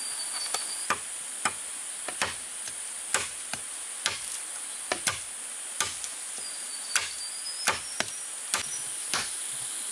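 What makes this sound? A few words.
wood chopping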